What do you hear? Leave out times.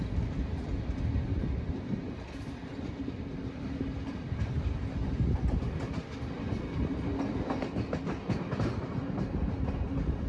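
A train moving along the track, its wheels clicking over the rail joints, over a steady low hum.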